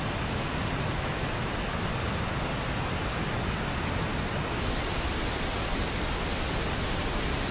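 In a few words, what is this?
pink noise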